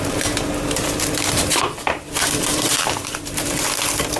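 Plastic cling film being stretched over a bowl and pressed down around its rim, crinkling and crackling in irregular bursts.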